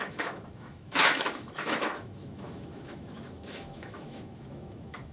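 Sheets of paper rustling and flapping as they are handled, in a few short bursts, the loudest about a second in, then only faint room noise with a couple of small clicks.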